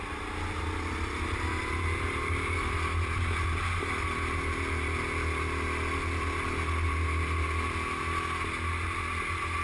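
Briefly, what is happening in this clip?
Rental go-kart engine heard onboard at racing speed.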